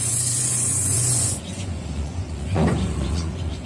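A cobbler's electric sanding drum grinding a rubber shoe sole, a steady high hiss over the motor's hum. The grinding stops about one and a half seconds in, and the motor hums on more quietly as it winds down.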